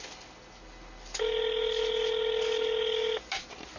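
Telephone ringback tone: one steady two-second ring starting about one and a half seconds in, the call ringing out without being answered. A sharp click follows shortly after the ring.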